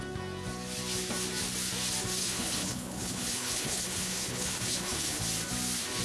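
Grey Scotch-Brite abrasive pad with matting paste rubbed back and forth by hand over a primed car fender: a hissing scrub in repeated strokes that starts about a second in. This is the primer being scuffed matte before painting.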